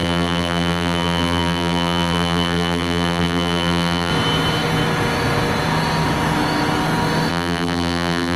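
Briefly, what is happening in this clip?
Steady machinery hum made of several tones that come and go.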